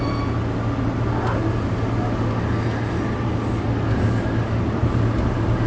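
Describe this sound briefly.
Cabin noise of a moving UP Express diesel multiple-unit train: a steady running rumble with a low, even hum.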